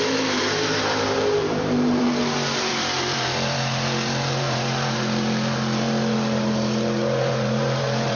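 Mega mud truck's diesel engine at wide-open throttle, held at high, steady revs as the truck plows through a deep mud hole.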